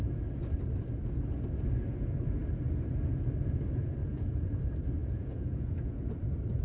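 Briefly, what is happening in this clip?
Truck's diesel engine and road noise heard from inside the cab while driving, a steady low rumble whose engine note shifts a few times.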